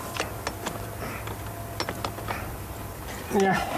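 Short sharp metallic clicks and knocks, about six of them in the first two and a half seconds, from the steel frame and folding legs of a carp unhooking cradle being worked open by hand.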